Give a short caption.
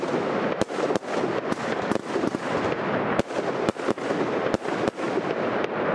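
Pyroland Pycoon 100-shot firework cake firing: a dense, continuous run of sharp pops and crackling bursts.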